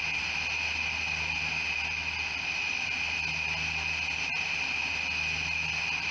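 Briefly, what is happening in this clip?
Piper PA-23 Apache's twin piston engines and propellers droning steadily in flight, the low hum swelling and fading slowly.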